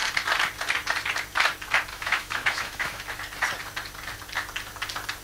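Audience applauding, with individual hand claps that can be picked out in a steady run.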